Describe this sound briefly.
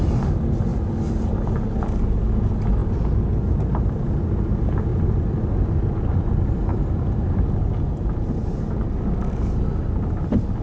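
A car running and rolling along a lane: steady low engine and tyre rumble.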